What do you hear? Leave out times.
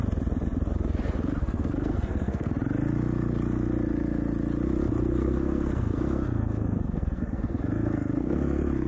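KTM 450 four-stroke single-cylinder dirt bike engine running under way.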